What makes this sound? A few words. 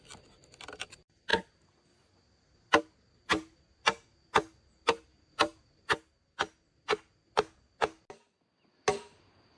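wood chopping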